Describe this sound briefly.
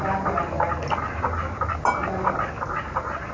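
Metal spoon stirring thick rice-flour batter in a glass bowl: a steady run of wet swishing and scraping.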